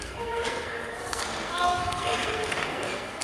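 Badminton rally in a large hall: rackets strike the shuttlecock with a few sharp cracks, and court shoes squeak in short, high pitched bursts on the court mat as the players move.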